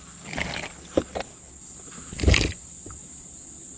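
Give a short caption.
A steady high insect buzz.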